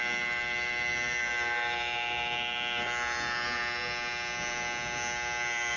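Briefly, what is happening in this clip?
A steady electrical hum made of several even tones.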